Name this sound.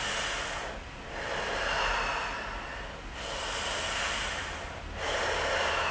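breathing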